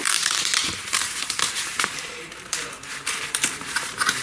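Small clear plastic parts bag crinkling as it is handled, in irregular short bursts, loudest about half a second in.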